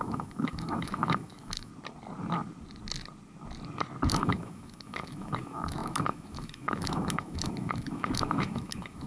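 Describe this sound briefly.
Windsurf board and rig running over light chop, heard through an action camera's waterproof case: a muffled low rumble of water and wind with many irregular clicks and knocks.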